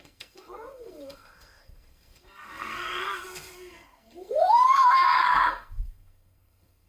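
A child's wordless vocal sounds: a short gliding call, then a rough drawn-out groan, then a loud squeal that rises in pitch and holds for about a second.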